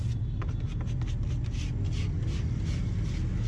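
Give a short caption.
Steady low rumble of nearby motor vehicles.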